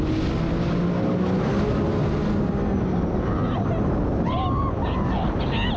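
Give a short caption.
A Sea-Doo personal watercraft running at speed, its engine note rising and falling, with water spray rushing past the hull.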